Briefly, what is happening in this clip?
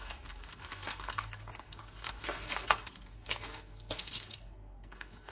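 Clear plastic packaging crinkling and crackling as it is opened by hand and a cushion-back fabric is slid out of it.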